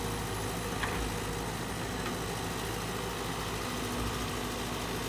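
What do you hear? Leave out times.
Caterpillar 312 hydraulic excavator's diesel engine running steadily while it works, with a few faint knocks scattered through.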